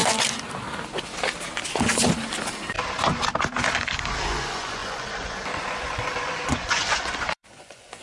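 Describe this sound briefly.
Car tyres slowly rolling over snack bags and other packaging on asphalt: a string of separate crunching, crackling bursts as the packets and their contents are crushed, over the low rumble of the creeping car.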